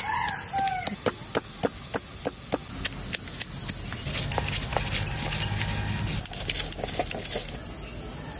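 Stone pestle pounding garlic cloves, green chillies and ginger on a grinding board, in sharp knocks at about three a second. A chicken calls briefly near the start.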